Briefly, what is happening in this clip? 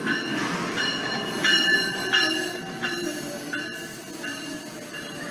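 Amtrak train behind an ACS-64 electric locomotive pulling into a station, its coaches rolling past close by with a steady rumble.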